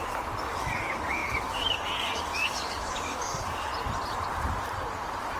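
Outdoor river-bank ambience: a steady hiss of background noise with a few short bird chirps about a half to two and a half seconds in, and several low thumps on the microphone.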